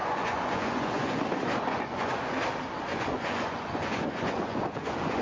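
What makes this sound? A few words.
train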